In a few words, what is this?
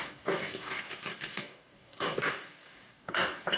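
zester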